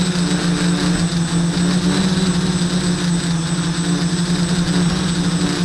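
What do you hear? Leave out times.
A Hobbyking SK450 'Dead Cat' quadcopter's four Sunnysky 980kv brushless motors and propellers buzzing steadily in flight, heard from the onboard camera.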